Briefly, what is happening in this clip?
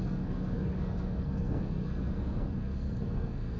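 Passenger ferry's engine running with a steady low hum and rumble, with wind buffeting the microphone on the open deck.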